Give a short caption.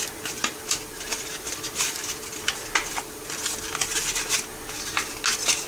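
A sheet of origami paper crinkling and crackling as it is folded and creased by hand: irregular sharp crackles, a few much louder than the rest.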